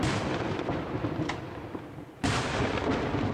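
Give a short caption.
Aerial firework shells bursting in a dense barrage: booms and crackling overlapping almost without pause.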